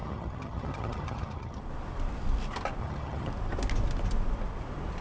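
Low, steady rumble of a car driving, heard from inside the vehicle, with a few light clicks about three and four seconds in.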